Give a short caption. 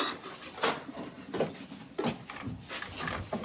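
A man's wordless, distressed cries and gasping breaths, in uneven bursts, with a few dull knocks among them.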